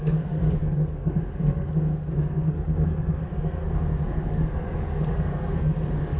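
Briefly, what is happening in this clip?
Steady wind rush on the microphone and tyre rumble from a road bicycle riding at race speed.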